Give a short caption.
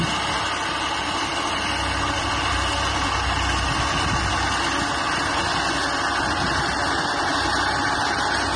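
Farm tractor's engine running steadily while mowing a meadow with a drum mower.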